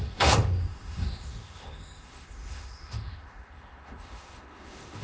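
Knocks on a wooden rafter, most likely hammer blows driving nails: two in the first half second, then a pause, and one louder blow near the end. Birds chirp faintly in the pause.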